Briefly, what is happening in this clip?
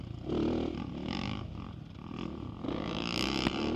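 Dirt bike engine running under riding load, its pitch repeatedly rising as it revs up and dropping back, over and over.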